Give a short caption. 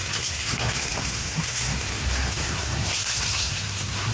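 Steak frying in a small pan on an electric hot plate.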